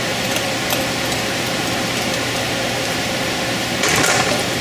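Small screwdriver turning the screw of a Quadrajet carburetor's secondary metering rod hanger, giving a few faint metal clicks, then a short metallic clatter about four seconds in, over a steady background hum.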